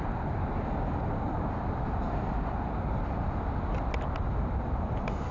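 Steady motor traffic on the bridge roadway: cars and taxis driving past in a continuous rumble, with a few short sharp clicks about three and a half and five seconds in.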